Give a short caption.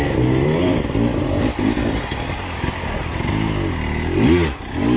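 Enduro dirt bike engines revving in repeated short throttle blips.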